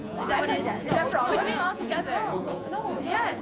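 Speech: students talking in a classroom, one voice leading with chatter from others.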